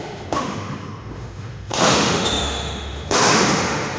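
Badminton rackets striking a shuttlecock three times during a rally, about a second and a half apart. Each hit is a sharp crack that rings on in the large hall, and the second and third are the loudest.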